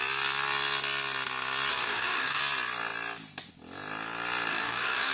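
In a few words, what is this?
motorcycle engine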